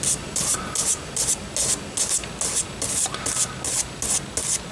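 A small applicator brush scrubbing contact cement onto a strip of wood veneer in short, quick strokes, about four a second: a faint, scratchy brushing.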